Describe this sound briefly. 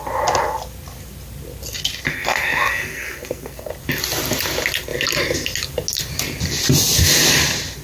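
Someone drinking from an aluminium drink can: soft gulping and swallowing mouth noises with small clicks of lips and can.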